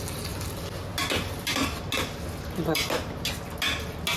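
A metal cooking utensil stirring pasta in a stainless steel pot, clinking and scraping against the pot's sides. A run of sharp clinks, some with a short ring, starts about a second in.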